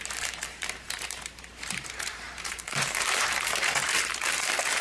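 Clear plastic bag of diamond painting drills crinkling as it is handled, louder from about halfway through.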